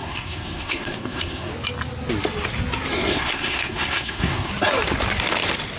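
Kitchen knife chopping through carrot onto a wooden board, sharp taps about twice a second for the first two seconds, followed by a jumble of rustling, clatter and faint calls.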